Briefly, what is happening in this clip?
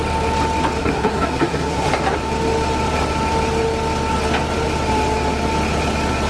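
Clark forklift's engine running steadily, with a steady whine over a low hum.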